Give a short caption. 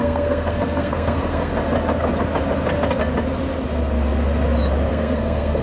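Diesel dump truck engine running steadily as it tips its load.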